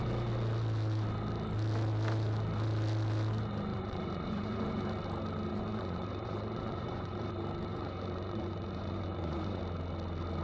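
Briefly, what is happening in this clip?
ATV engine running steadily under load while riding.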